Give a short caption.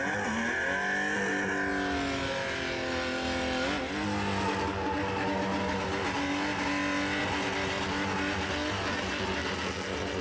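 SUV engine held at high revs while drifting, with tyres squealing against the asphalt.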